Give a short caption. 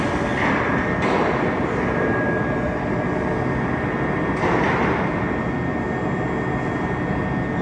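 Automatic foundry casting conveyor line running: a steady, dense machine rumble with a constant high whine.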